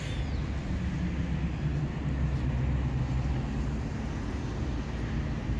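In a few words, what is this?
bus engine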